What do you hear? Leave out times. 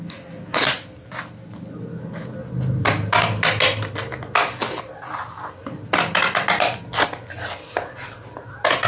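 Scissors snipping through folded craft paper, cutting a fringe of short slits. The snips come in quick runs of clicks, several runs with short pauses between.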